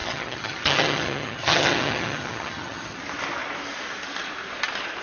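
Two loud bangs against the hockey rink's boards and glass, a little under a second apart, each ringing on in the arena's echo. A lighter sharp crack follows near the end.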